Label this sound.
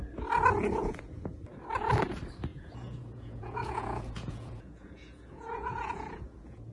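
cat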